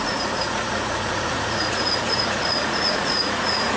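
Class 670 double-deck diesel railcar rolling slowly past close by: a steady low engine hum under even running noise, with a high chirping squeak repeating a few times a second.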